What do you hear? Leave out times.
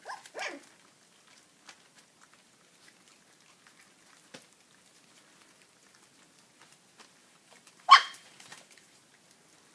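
Puppies yapping.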